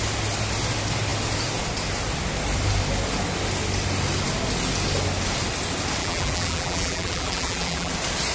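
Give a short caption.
Stick (shielded metal arc) welding on steel plate: a steady, crackling sizzle from the burning electrode.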